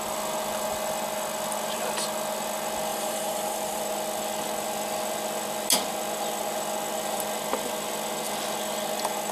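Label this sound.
espresso machine steam wand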